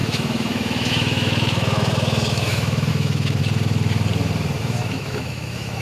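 A motor vehicle's engine passing by, growing louder over a couple of seconds and then fading away.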